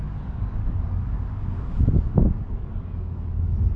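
Steady low outdoor rumble with a faint hum, with two brief low thumps close together about two seconds in.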